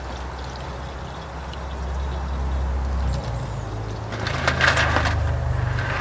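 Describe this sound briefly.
Fuel-tank flush fluid and debris poured from a pail through a paint filter in two spells.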